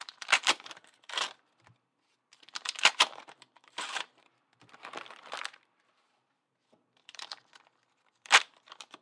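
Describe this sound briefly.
Foil wrappers of AFLW TeamCoach trading-card packs being torn and crinkled by hand, in about six short bursts with pauses between them.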